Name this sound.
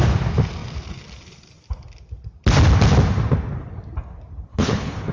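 fireworks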